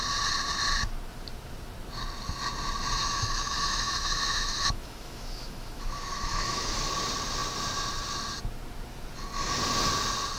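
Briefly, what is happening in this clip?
Makeup brush stroked over the microphone.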